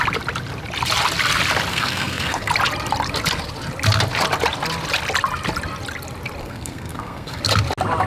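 Water splashing and trickling as a parrot fish is rubbed and rinsed by hand in a metal bowl, with water scooped from a glazed jar; irregular sloshes, the loudest right at the start.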